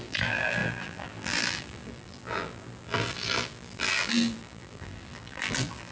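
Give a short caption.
A person eating spaghetti close to the microphone, with chewing and mouth noises in short, separate spurts. A few sharp clinks come from a fork and spoon against the metal pan.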